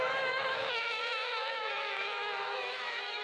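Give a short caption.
Several autocross racing buggies' engines revving hard on a dirt track, their pitches rising and falling as they accelerate through the bend.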